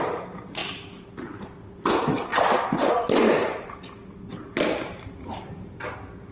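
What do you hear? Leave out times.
Tennis rally.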